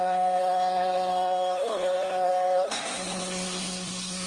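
CNC machining centre's spindle and end mill cutting an aluminium profile: a steady high-pitched cutting whine that changes abruptly about three seconds in to a rougher, hissing cut over a low steady hum.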